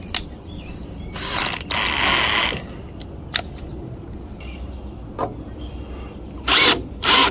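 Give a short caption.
Cordless drill running a screw-extractor bit in several bursts.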